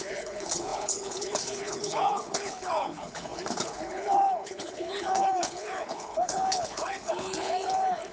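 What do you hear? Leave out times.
Spectators shouting and cheering over a full-contact armoured fight, with repeated sharp clanks and knocks of steel weapons striking plate armour and shields.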